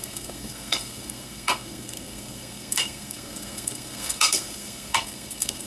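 A few sharp, irregular clicks and ticks, about six in all, from hands working thread and materials on a fly at the fly-tying vise, over a faint steady hum.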